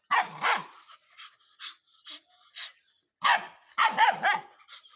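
Rottweilers barking: two loud barks about half a second in, then short, fainter high yaps, then a quick run of loud barks near the end.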